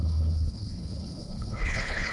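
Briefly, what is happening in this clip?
Insects buzzing steadily at a high pitch over a low, steady rumble.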